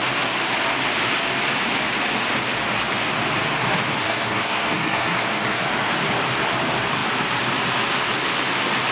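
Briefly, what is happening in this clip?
Model trains running on a model railway layout close to the microphone: a steady, even rattle and hum of wheels on the track and small electric motors.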